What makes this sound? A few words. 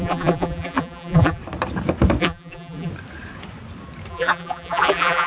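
kayak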